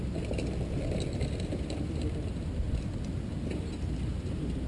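Mountain bike riding past over a grassy dirt track, with a few faint clicks and rattles over a steady low rumble.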